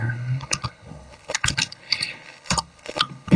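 Computer keyboard keystrokes: a few separate key clicks spaced about a second apart, then a quicker run of typing near the end.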